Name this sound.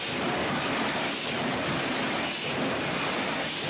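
printing press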